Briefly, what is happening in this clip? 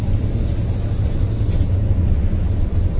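Coach engine running and tyre and road noise heard from inside the cab of a moving bus: a steady low rumble, with the engine note shifting in pitch a few times.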